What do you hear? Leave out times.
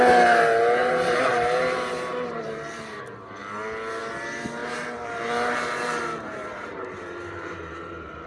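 Snowmobile engine working hard under load as it climbs a steep slope in deep snow, its pitch rising and falling with the throttle.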